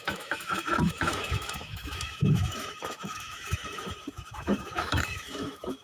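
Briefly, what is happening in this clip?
Irregular knocks and clicks of handling on a small wooden fishing boat.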